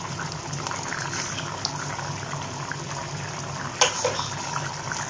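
Thick coconut-milk fish-head curry bubbling and popping at a rolling boil in an open pan on a high flame, the gravy reducing down. A steady low hum runs underneath, and a single short knock comes about four seconds in.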